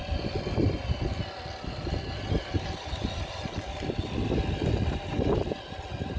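Small electric motor whining steadily at several even pitches, over an uneven low rumble of wind on the microphone.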